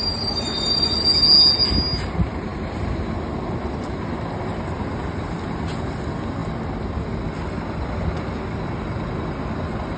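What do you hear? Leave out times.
LiAZ-5250 city bus pulling into a stop.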